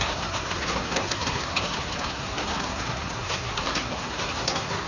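Steady rainfall, with frequent sharp taps of single drops landing close by.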